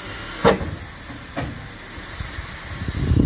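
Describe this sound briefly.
Narrow-gauge steam locomotive standing and hissing steam.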